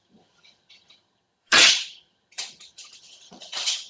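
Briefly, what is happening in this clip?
An airsoft R73 pump-action spring shotgun being pumped and fired: a string of sharp snaps and clacks.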